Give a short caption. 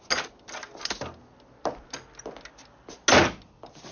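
Light knocks and clicks.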